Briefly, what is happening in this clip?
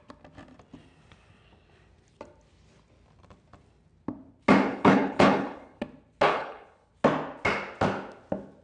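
A mallet knocking the glued rail tenons of a wooden stool home into the leg mortises.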